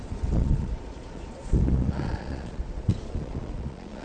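Strong cyclone wind gusting against the microphone in irregular low rumbling buffets, strongest about half a second in and around two seconds in. A single sharp click about three seconds in.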